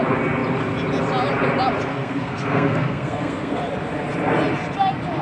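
Indistinct voices of boys calling and chattering to one another on the pitch, over a steady low drone.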